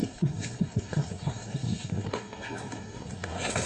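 Close-miked eating sounds: chewing, lip smacks and wet mouth clicks from people eating rice and chicken gravy by hand, with a louder noisy stretch near the end.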